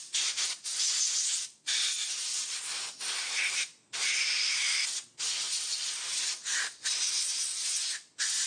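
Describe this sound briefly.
Compressed-air blow gun hissing in repeated bursts with short pauses between, blowing carburetor cleaner out of a small-engine carburetor to dry it.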